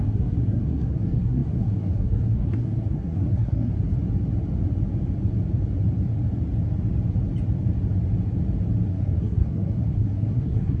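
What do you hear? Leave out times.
Steady low rumble inside a Boeing 737-900ER's passenger cabin in flight: engine and airflow noise.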